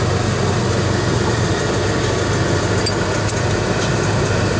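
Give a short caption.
Vehicle engine idling steadily, heard from inside the cab: a continuous low hum under an even hiss of air, with a few faint clicks.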